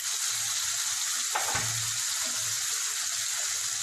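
Wet spice paste with tomato and a little water sizzling steadily in a kadai, a continuous frying hiss; one short knock about one and a half seconds in.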